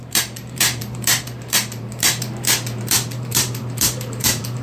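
Handheld chiropractic adjusting instrument clicking each time its trigger is pulled, firing evenly spaced thrusts about two a second against a dog's spine. A steady low hum runs underneath.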